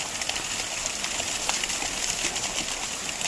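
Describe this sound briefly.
Water cascading steadily over rocks in a small garden waterfall, a constant rushing splash.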